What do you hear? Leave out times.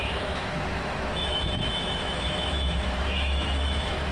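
Steady background rumble and hiss.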